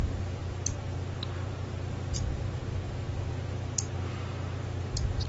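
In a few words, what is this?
computer mouse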